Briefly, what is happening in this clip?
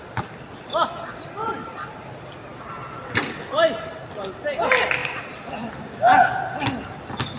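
A basketball bouncing on a hard outdoor court, irregular thuds through a pickup game, mixed with players' shouts.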